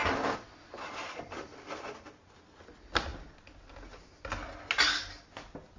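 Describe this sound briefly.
Hand-lever bench shear cutting thin 0.5 mm brass sheet, with its blades freshly repolished.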